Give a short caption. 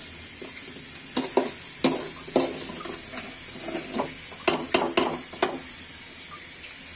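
Spiced chicken and potatoes sizzling in oil in a metal pan on a gas burner, being fried down (bhuna) while a long metal utensil stirs them, scraping and knocking against the pan at irregular intervals.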